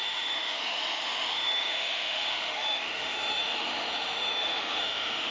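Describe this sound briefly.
Bondi Boost hot-air blowout brush running: a steady rush of blown air with a faint, even motor whine.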